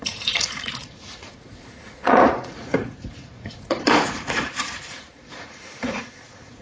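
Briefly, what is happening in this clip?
Milk poured from a glass into a mixing bowl, among light kitchen handling noises, with three sharp, ringing knocks of a glass or utensil against the bowl or counter.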